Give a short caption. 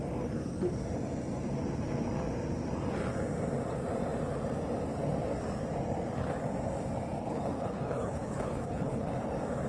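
A handheld heating tool held over wet epoxy resin, running with a steady, unbroken rushing noise; the heat pops surface bubbles and makes the white cell paste lace up into cells.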